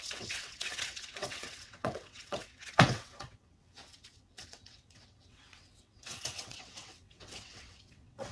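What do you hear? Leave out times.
Potting soil poured and shaken from a plastic mixing bowl into a small plastic pot: rustling and scattering grains, with knocks of plastic on plastic.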